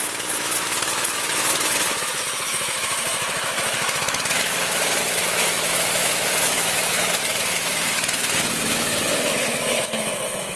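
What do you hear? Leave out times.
Home-built go-kart's small single-cylinder gas engine running under throttle, a fast pulsing putter as the kart drives off.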